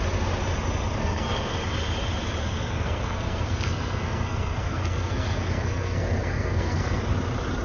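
Semi truck's diesel engine idling, a steady low drone.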